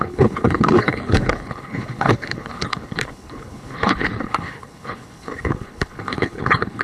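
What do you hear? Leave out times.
Water slapping and splashing against a small camera held at the surface of shallow salt water.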